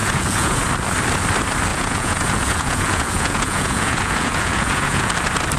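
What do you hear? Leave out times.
Wind rushing over the microphone of a moving motorcycle, with the Honda Splendor NXG's 100 cc single-cylinder engine running steadily underneath.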